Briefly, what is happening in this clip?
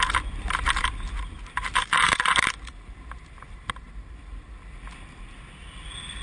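A rider turning through deep powder snow.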